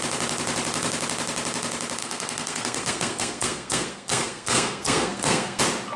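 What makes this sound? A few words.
Tesla coil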